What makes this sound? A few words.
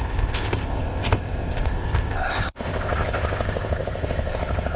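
boat engine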